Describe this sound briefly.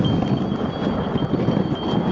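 Dog sled gliding along a hard-packed snow trail: a steady, rough scraping rush from the runners, with a faint steady high whine above it.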